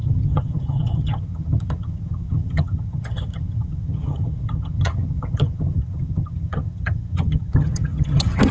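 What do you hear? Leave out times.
Oars working a small wooden sail-and-oar rowing boat (a Chesapeake Light Craft Guider): light clicks and knocks from the oars.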